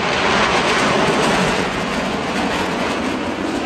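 Loud, steady rushing aircraft noise, a dense roar of engine and air that swells slightly and then eases a little.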